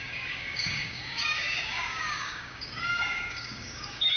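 Indoor volleyball rally in a gym: ball contacts and bounces ringing in the hall, with players' voices calling. Near the end the sound jumps suddenly louder into shouting.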